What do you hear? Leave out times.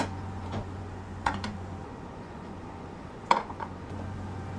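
Metal kitchen utensils tapping and clinking at irregular intervals while okonomiyaki is made, over a steady low hum.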